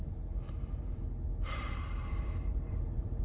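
A man's breathy sigh lasting about a second, starting one and a half seconds in, over a low steady hum.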